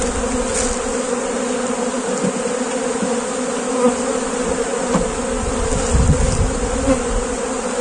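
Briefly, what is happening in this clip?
A honeybee colony buzzing steadily around an open hive.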